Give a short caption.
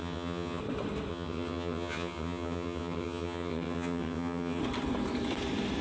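Steady indoor ambient noise, a low rumble with a faint hum and hiss.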